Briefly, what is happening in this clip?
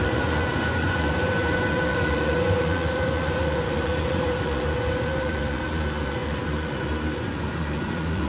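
Farm tractor's diesel engine running steadily under load while its rear rotary tiller churns wet paddy mud, with a steady high whine over the engine. The sound slowly fades as the tractor pulls away.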